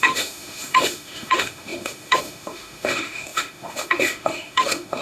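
A wooden spatula stirring spices in oil inside a clay pot, scraping and knocking against the pot's sides in irregular short knocks about once or twice a second.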